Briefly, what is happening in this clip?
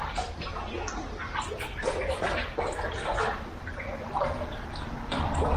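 Kayak paddle strokes, with water splashing and dripping off the blades at irregular intervals, echoing inside a culvert tunnel.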